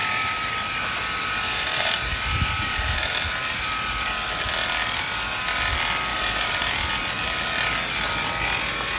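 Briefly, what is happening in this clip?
Premier One electric sheep-shearing clippers running steadily, with a constant pitched hum, as they cut through a ram's wool.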